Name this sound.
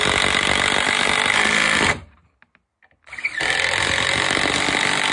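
power drill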